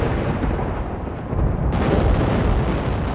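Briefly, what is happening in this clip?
Two loud claps of thunder.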